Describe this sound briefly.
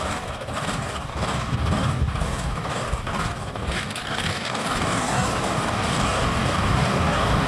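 Engine of a straw-gathering machine converted from an old combine harvester, running with a steady rhythmic clatter as its hydraulic rams lift the hopper to dump straw.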